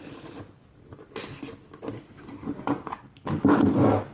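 Handling noise of a KW Etui folding plate camera: a sharp click about one and a half seconds in, small clicks, then a louder patch of rustling and knocks near the end as its folding ground-glass focusing hood is worked open.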